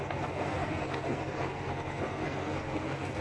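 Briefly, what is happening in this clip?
Steady running noise inside a locomotive-hauled passenger carriage of a moving train: the rumble of the wheels on the rails under a low hum.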